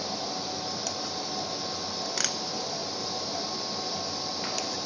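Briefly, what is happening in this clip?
Steady operating-room hum.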